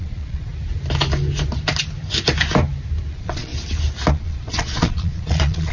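Tarot cards being shuffled and flicked through in the hands: a dozen or so faint, sharp card snaps at uneven intervals, the loudest a little under three seconds in, over a low steady hum.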